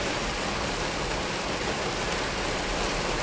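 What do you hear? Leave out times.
Heavy rain falling on a car's roof and windscreen, heard from inside the cabin as a steady hiss.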